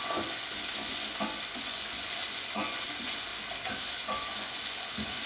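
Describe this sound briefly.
Sliced onions sizzling in hot oil in a non-stick sauté pan as they are stirred with a slotted spatula, with scattered scrapes and taps of the spatula against the pan.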